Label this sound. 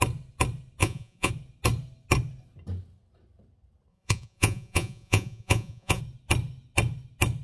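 hammer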